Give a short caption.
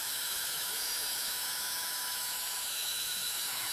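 High-speed rotary carving tool with a burr cutting into wood, a steady high-pitched whine.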